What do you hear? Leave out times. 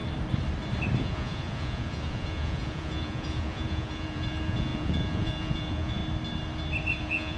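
Coal hopper cars of a BNSF freight train rolling past, a continuous rumble of steel wheels on rail.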